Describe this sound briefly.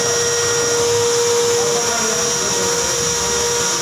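A steady machine whine held at one fixed pitch, with a fainter high whine above it, like a small electric motor running continuously.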